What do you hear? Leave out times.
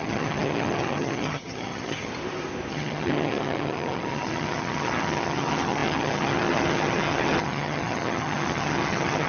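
Steady mechanical noise of factory production machinery running, a continuous din with no clear rhythm.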